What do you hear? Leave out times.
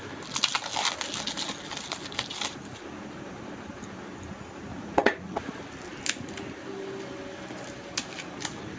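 Unpacking by hand: metal shears clicking and knocking, with bubble wrap and plastic film rustling and crinkling as they are cut and pulled off a coil of cables. Many sharp clicks are scattered through the rustling.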